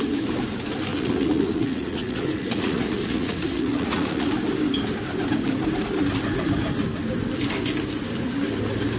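A large flock of domestic fancy pigeons cooing together in a dense, continuous chorus, with a few short wing flaps as birds take off and land among them.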